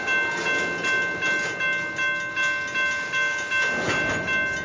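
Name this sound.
freight train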